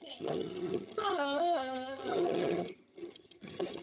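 A person's voice making a long, wavering, wordless growl, starting about a second in and lasting nearly two seconds, while the plastic lid of a small snail tank clicks as it is lifted off.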